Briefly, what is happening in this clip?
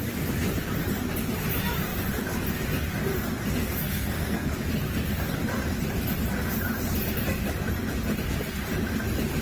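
Loaded coal hopper cars of a freight train rolling past: a steady, loud rumble of steel wheels on the rails, with intermittent clicks as the wheels pass over the rail joints.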